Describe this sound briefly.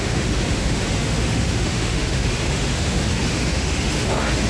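Steady, even hiss of outdoor street ambience in light rain, with no distinct events.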